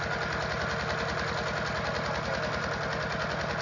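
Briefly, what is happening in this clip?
Kubota two-wheel walking tractor's single-cylinder diesel engine running steadily under load, with a fast, even chugging as it pulls a loaded trailer through flooded mud.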